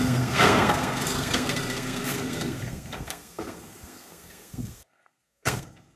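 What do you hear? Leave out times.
Old Chevrolet pickup's engine running loud as the truck slides on a dirt track.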